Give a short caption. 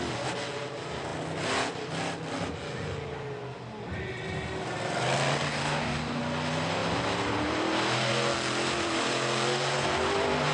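Monster truck engine revving hard and dropping back again and again during a freestyle run.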